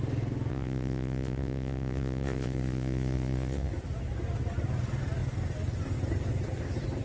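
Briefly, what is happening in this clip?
Motorcycle engine pulling an odong odong trolley, running steadily at low speed with an even low drone. People's voices are heard here and there over it.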